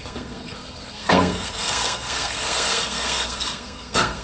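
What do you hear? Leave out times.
A plasterer's long straight-edge board being handled against a freshly plastered wall.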